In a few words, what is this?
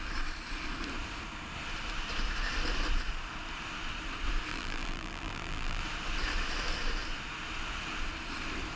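snowboard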